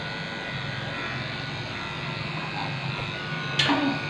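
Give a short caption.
Electric dog grooming clippers running steadily with a constant hum, shaving down a Shih Tzu's coat.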